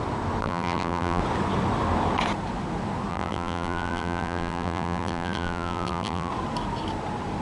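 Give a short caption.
A siren wailing.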